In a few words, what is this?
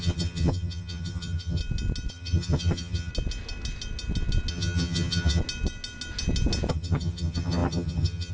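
freight train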